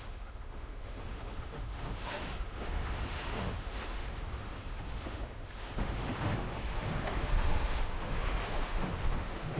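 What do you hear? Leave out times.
Water slapping and splashing against a Melonseed skiff's hull as it sails through choppy water, with wind buffeting the microphone.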